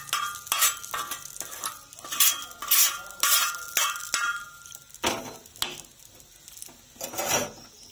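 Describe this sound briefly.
Eggplant sizzling on a flat iron tawa while a metal spatula stirs it, the sizzle fading away.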